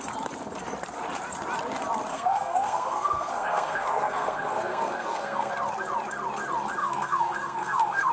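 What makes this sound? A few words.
police siren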